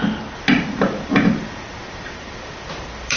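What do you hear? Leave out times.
Sharp metallic cracks and short ringing creaks at irregular intervals from a seized glow plug in a Mercedes OM642 diesel turning under a torque wrench on a long extension. The threads are galled but starting to move.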